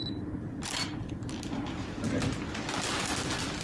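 Camera shutters clicking. A short high beep comes first, then a single sharp click about a second in, then a rapid run of clicks near the end.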